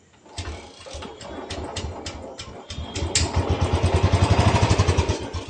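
A 350 cc motorcycle's single-cylinder engine starting about half a second in, running unevenly at first, then settling into a louder, steady thumping beat from about three seconds in. The owner points to it as a clean sound with no tappet noise.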